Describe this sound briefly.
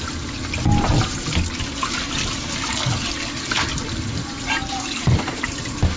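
Light clicks and taps of plastic toy kitchen pieces being handled and set down, over a steady hiss.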